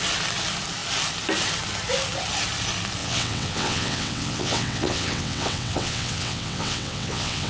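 Wooden spatula stirring and scraping a dry ivy gourd and coconut stir-fry around a kadai, about two strokes a second, over sizzling in the pan. A few sharp knocks of the spatula on the pan come through.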